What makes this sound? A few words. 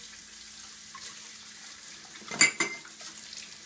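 water tap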